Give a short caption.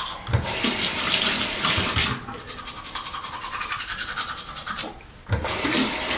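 Toothbrush scrubbing teeth with toothpaste in rhythmic back-and-forth strokes, in stretches broken by short pauses. A sharp tap.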